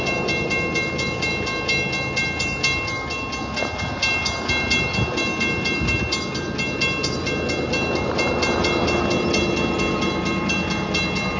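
Railroad grade-crossing warning bell ringing in rapid, evenly spaced dings as the crossing gates come down, signalling an approaching train.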